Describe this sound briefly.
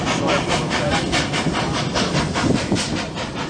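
Three-foot narrow-gauge steam train running, heard from an open car behind the locomotive.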